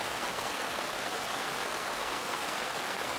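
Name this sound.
rain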